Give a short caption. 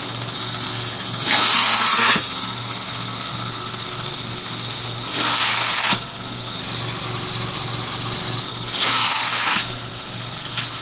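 Carpet-cleaning extraction machine running with a steady hum as an upholstery tool is worked across a fabric sofa.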